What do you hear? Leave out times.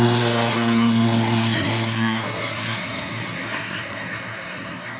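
Propeller airplane flying over.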